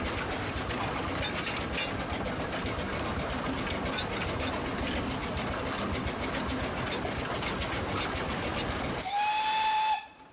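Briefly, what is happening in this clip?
The 1924 Wee Georgie Wood narrow-gauge steam locomotive running, with a steady rapid chuff of steam and hiss and the clatter of the wheels on the rails.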